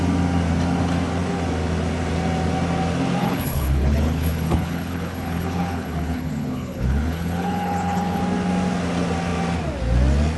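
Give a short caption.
Compact wheel loader's diesel engine running under load while pushing and lifting snow.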